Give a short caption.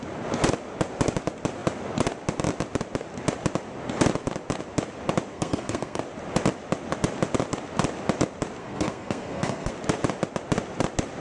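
Fireworks display at close range.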